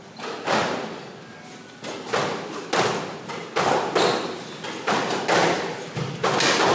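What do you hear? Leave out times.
Squash rally: the rubber ball smacked by racquets and off the court walls, a quick, uneven string of sharp hits, each ringing with echo in the court.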